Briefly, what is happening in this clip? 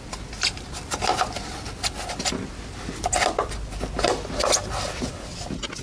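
Irregular light clicks, taps and rattles of hand tools and engine parts being handled while the ignition coil packs and their wiring are refitted.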